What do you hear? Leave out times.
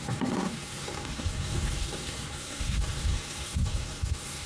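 Burger patties sizzling on a gas barbecue grill: a steady hiss.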